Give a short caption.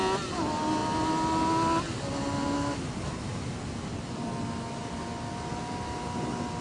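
Sport motorcycle engine accelerating hard for an overtake.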